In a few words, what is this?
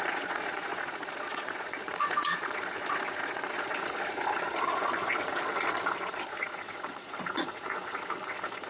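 cat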